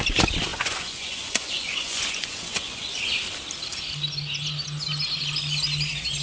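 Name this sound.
bird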